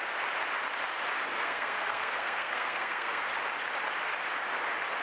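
Crowd applauding steadily, a dense, even clapping of many hands.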